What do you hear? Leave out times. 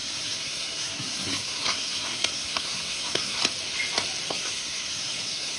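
Mutton karahi sizzling in a steel karahi wok over a gas flame while a flat metal spatula stirs and scrapes it. Sharp metal clacks of the spatula against the wok come at irregular moments.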